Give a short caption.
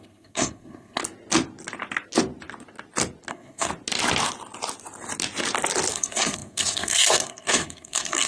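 Hands squeezing and kneading slime studded with small beads, giving sticky crackling, crunching pops.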